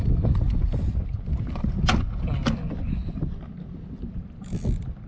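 Wind buffeting the microphone, with a few sharp clicks as the plastic buckle of a dry bag is snapped shut. A short hiss near the end.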